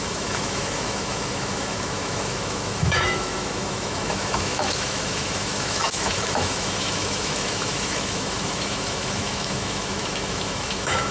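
Onions, ginger-garlic paste and okra frying in oil in a nonstick pan, a steady sizzle. A spatula stirring the pan gives a few short knocks and scrapes, the loudest about three seconds in.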